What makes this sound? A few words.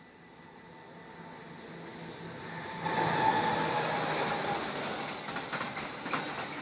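freight train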